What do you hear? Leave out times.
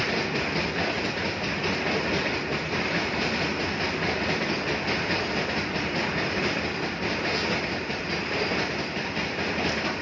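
Freight train of covered hopper wagons rolling past, the wheels clattering steadily over the rail joints.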